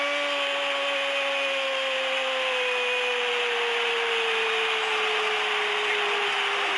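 Brazilian radio football commentator's drawn-out goal cry: one unbroken shouted vowel held for about seven seconds, slowly sinking in pitch, over a steady haze of crowd noise.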